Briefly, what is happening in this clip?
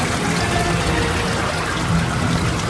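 Steady rushing background noise with a faint low hum underneath.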